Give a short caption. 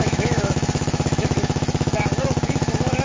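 Small tractor's engine running steadily with a rapid, even firing beat. The belt drive's newly repaired idler pulley runs without the earlier racket, pretty smooth.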